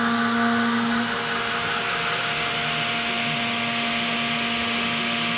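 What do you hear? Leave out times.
CNC milling machine cutting an aluminium backplate with an end mill: the spindle gives a steady whine of several tones over the hiss of the cut.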